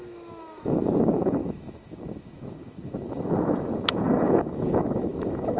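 An RC park jet's DYS 2600 kV brushless motor and three-blade prop whining, falling steadily in pitch as the motor, which has started surging, is throttled back. About a second in, this gives way abruptly to a loud, rough rushing noise with a few sharp clicks.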